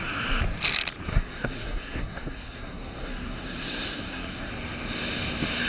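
Jet ski engine running at low speed on choppy water, with water noise and a burst of splashing about half a second in.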